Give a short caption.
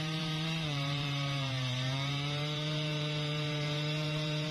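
Husqvarna 395XP two-stroke chainsaw running at high revs while its bar cuts through a sengon tree trunk.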